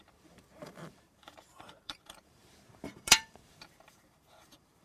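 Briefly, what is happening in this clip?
Hand screwdriver backing out small sheet metal screws and working a throttle-linkage ball-socket mount loose: scattered small metal clicks, scrapes and rattles.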